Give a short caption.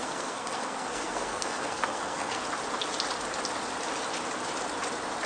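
Steady hiss of falling wet snow, with many light ticks of flakes striking nearby surfaces scattered through it.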